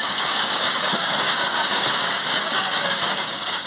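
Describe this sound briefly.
Heavy hail pelting a vehicle's roof and windshield, heard from inside the cab: a dense, steady clatter of many small impacts.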